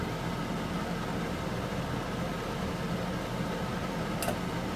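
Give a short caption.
Beef fat simmering in water in a wok, under a steady whirring hum from the stove or kitchen fan.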